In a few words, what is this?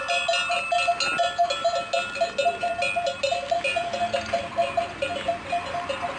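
cowbell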